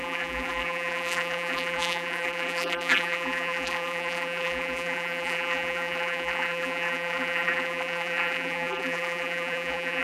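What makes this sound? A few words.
radio static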